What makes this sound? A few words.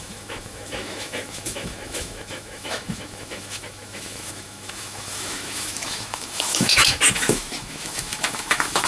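dog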